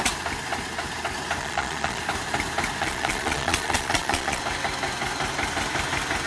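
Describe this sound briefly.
1990 Eicher Goodearth tractor's air-cooled diesel engine running with a rapid, even knocking beat.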